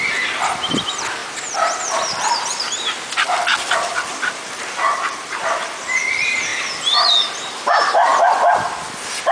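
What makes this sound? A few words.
dog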